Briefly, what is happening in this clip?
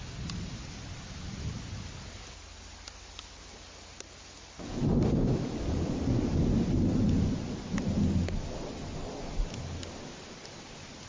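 Thunderstorm: thunder rolling over steady rain.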